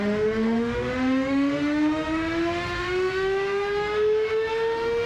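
Suzuki GSX-R1000R's inline-four engine pulling at full throttle on a chassis dyno, its pitch rising steadily through the revs and levelling off near the top just before the end.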